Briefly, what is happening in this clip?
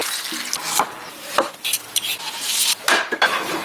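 Oil sizzling and a fire crackling under a pan of frying anchovies.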